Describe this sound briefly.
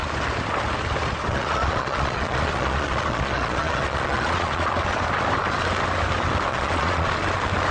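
Steady wind rush and road noise of a moving motorcycle, heard from the rider's seat.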